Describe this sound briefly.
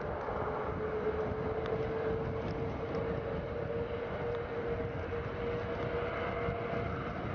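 Jet airliner engines running over a broad rushing noise.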